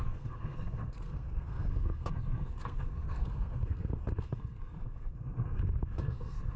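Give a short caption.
Steady low rumble of a small fishing boat under way, with a few sharp knocks.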